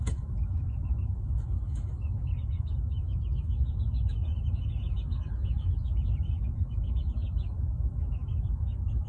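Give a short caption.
Chickens clucking in short low notes, in two spells.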